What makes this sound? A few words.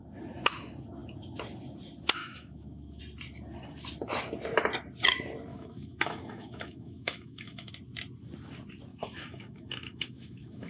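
hand tools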